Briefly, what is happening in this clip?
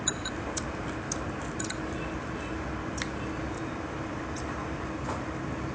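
Chopsticks clinking against a ceramic bowl now and then.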